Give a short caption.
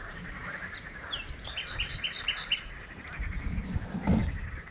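A chorus of frogs and birds calling at the lake edge: continuous croaking and chirping.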